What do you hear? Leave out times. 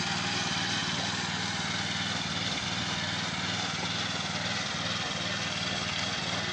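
Small engine of a walk-behind rice transplanter running steadily as it plants in a flooded paddy, growing gradually fainter as the machine moves away.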